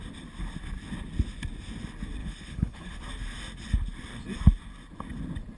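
Wind rumbling on a GoPro's microphone, with about five dull thumps as the camera is handled and moved.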